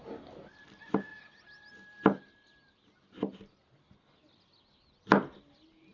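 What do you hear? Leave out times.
Kitchen knife coming down on a wooden cutting board in single strokes.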